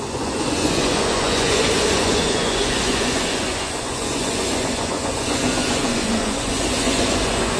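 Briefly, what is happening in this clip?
PKP Intercity Pendolino (ED250) high-speed electric train passing at speed.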